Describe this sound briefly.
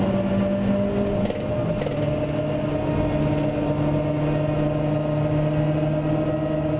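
Supercharged 1.6-litre Toyota 4A-GZE twin-cam four-cylinder of a Corolla race car running hard under load, heard from inside the cabin.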